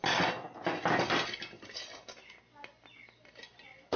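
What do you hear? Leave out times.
Metal clattering and scraping from an aluminium pressure-cooker lid and its handle being handled and worked on, in irregular bursts with short pauses between.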